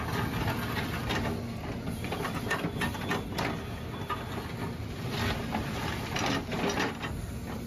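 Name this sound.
backhoe loader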